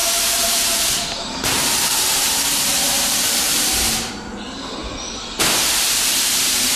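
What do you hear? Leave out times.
Haunted-house effects: long bursts of loud hissing that switch on and off abruptly, several times over.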